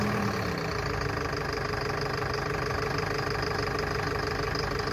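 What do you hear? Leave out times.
Bucher CityCat 5000 street sweeper's engine idling steadily.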